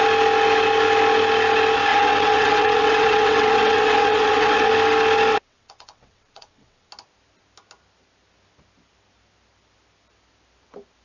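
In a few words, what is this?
lathe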